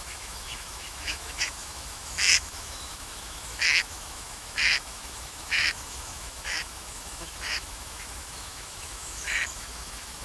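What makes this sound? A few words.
duck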